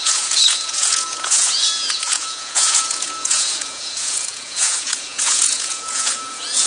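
Footsteps of a person walking on a park path, short scuffing steps about two a second. A bird gives a short curling call twice in the background.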